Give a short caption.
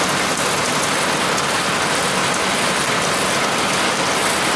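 Steady rain hiss from a thunderstorm.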